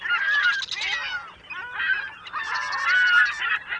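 A flock of birds calling, many calls overlapping at once, thinning briefly about halfway through before filling in again.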